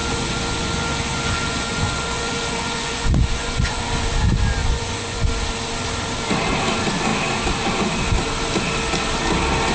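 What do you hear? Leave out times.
Steady background hum.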